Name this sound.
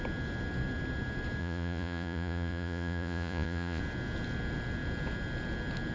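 ambient noise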